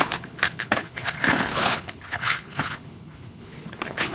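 Plastic blister packs of water pump pliers crinkling and clicking as they are slid out of a cardboard box and rubbed against it, with the handling busiest in the first two seconds.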